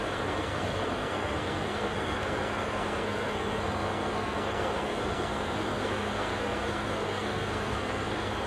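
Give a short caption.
International 4900 truck's diesel engine running steadily while it powers the Altec aerial lift's hydraulics as the boom raises and extends.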